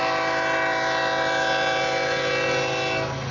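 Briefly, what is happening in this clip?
Approaching diesel freight locomotive's air horn sounding the grade-crossing pattern.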